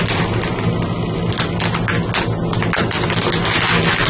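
Fingernails picking and scratching at the edge of the red backing liner on a strip of double-sided sticky strip, with light paper crinkling: scattered small ticks and scrapes that come in little clusters. The liner is stubborn to lift.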